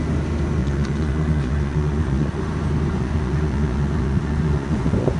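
Steady low mechanical hum of a Daikin VRV III outdoor unit running during its start-up self-check, several even low tones with a noise haze and no change throughout.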